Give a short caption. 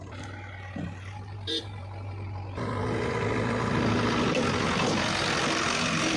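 JCB 3DX backhoe loader's diesel engine running.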